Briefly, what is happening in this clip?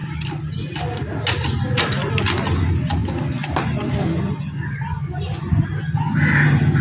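Crow cawing in two runs of three or four caws, over scattered clicks and knocks and a steady low hum.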